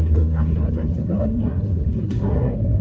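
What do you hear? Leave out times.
A woman talking over the steady low rumble of a passenger train in motion, heard from inside the carriage.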